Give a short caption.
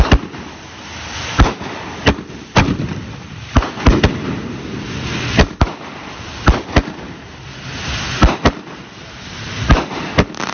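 Aerial fireworks bursting overhead.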